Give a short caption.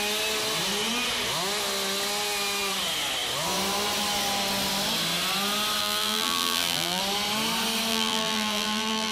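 Chainsaw engine throttled up and eased off again and again, each time climbing to a steady high pitch before dropping back, while cutting up a fallen pine.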